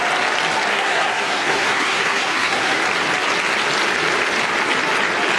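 Audience applauding in a hall, a steady clapping.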